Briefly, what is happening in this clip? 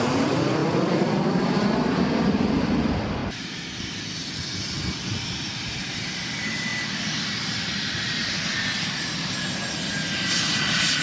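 Twin turbojet engines of a Learjet 25 (General Electric CJ610) heard across several spliced clips, cutting abruptly from one to the next. There is a high-pitched whine on the ground.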